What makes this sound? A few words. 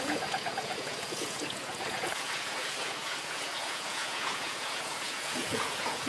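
water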